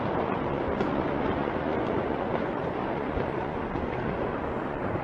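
A steady rushing noise with no separate bangs or voices.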